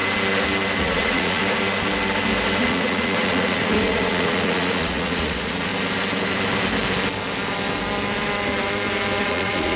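Cheerson CX-20 quadcopter's motors and propellers whining steadily, heard from the camera mounted on the drone. The whine changes pitch about seven seconds in.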